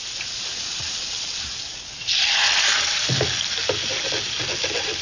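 Hot fat sizzling in a frying pan on an electric hotplate. About one and a half seconds in, the sizzle suddenly gets much louder as a steak goes into the pan, followed by a few light knocks.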